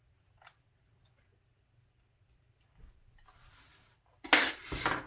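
Handling clatter: a soft rustle of a towel being shifted, then a quick run of sharp clinks and knocks as metal tweezers are set down and a plastic model car chassis is turned over on the towel.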